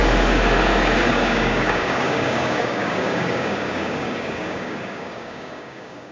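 Car road noise heard from inside the cabin: a steady rush with a low rumble. The rumble drops away about two seconds in, and the rush fades out gradually.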